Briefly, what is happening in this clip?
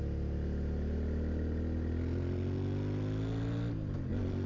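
Yamaha Ténéré 700's 689 cc parallel-twin engine under way: it revs up through the gears, dropping back briefly at each shift.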